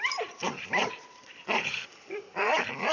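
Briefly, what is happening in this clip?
Blue-nose pit bull giving repeated short barks and yips while tugging on a rope toy.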